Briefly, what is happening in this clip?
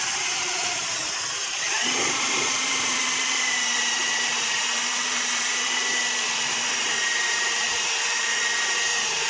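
Electric drill with a paddle mixer running steadily, stirring tinted paint.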